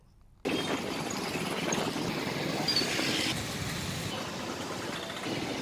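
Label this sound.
street traffic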